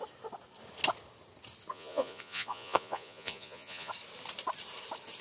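Domestic chickens clucking softly now and then, with a few sharp ticks and knocks scattered among the calls.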